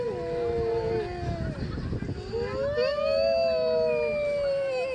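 Long, drawn-out "whoo" calls from riders' voices, each held for a second or more and sliding slowly down in pitch, sometimes two voices overlapping. There is a short break near the middle, then a new call rises and falls away. Underneath runs a low rumble of wind on the microphone from the ride's motion.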